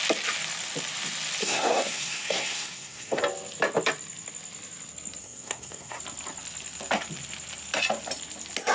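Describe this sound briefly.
Food sizzling as it fries in a black iron kadai, with a spatula scraping and knocking against the pan as it is stirred.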